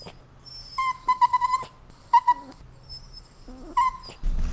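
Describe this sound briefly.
An Italian greyhound whining: a run of thin, high whistling whimpers.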